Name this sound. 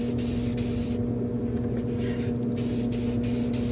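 spray can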